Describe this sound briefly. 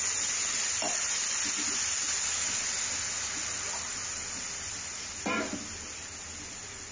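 Water poured into a hot iron kadai of frying vegetables, hissing loudly as it hits the hot oil and pan.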